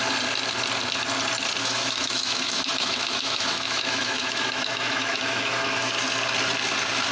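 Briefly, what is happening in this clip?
Motor-driven meat grinder running steadily as it grinds hard-coated mango candies into crumbs: an even mechanical hum with a few small clicks.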